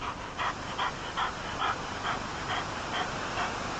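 Dog panting softly and evenly, about two to three breaths a second.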